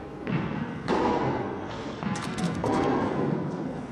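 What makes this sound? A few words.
tennis ball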